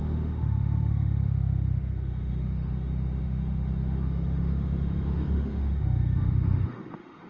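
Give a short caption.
Bajaj Dominar 400's single-cylinder engine running as the motorcycle is ridden at low speed on a winding road, its note rising and falling with the throttle.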